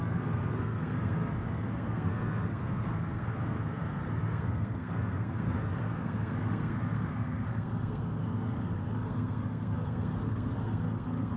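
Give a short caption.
Steady engine and tyre noise heard inside a car cruising at highway speed.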